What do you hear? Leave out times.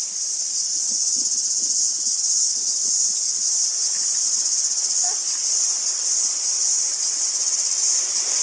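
A steady, high-pitched chorus of insects chirring without pause, with a fainter wash of waves swelling and fading beneath it a few times.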